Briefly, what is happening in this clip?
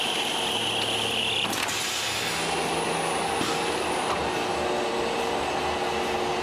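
TAS 3000 series large-format screen-printing press running through its print cycle over and over: a steady machine hum.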